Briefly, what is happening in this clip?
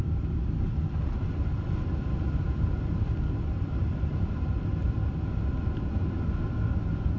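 Boeing 777-300's turbofan engines at takeoff thrust, heard from inside the cabin during the takeoff roll and liftoff. The rumble is loud and steady, with a steady high fan whine over it.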